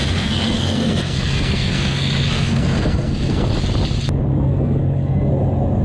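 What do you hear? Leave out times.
Steady low drone of a fishing trawler's engines and deck machinery.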